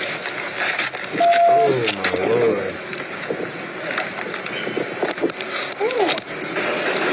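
Body-camera audio at an arrest scene: indistinct voices and scattered knocks over steady background noise, with a short single-pitch beep about one and a half seconds in.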